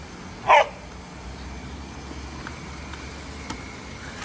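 Steady low rumble of street traffic, with one short, loud sound a little under a second in and a faint click later.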